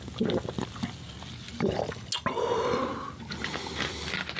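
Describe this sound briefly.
Close-miked wet chewing and mouth sounds of a person eating.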